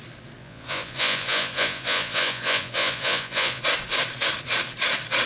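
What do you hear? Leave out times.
A paper bag crinkling and rubbing close against the microphone. Irregular rustling comes first.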